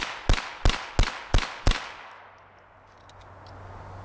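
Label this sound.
pistol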